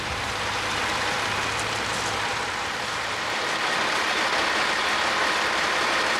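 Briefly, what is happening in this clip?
Heavy diesel tractor-trailer engine.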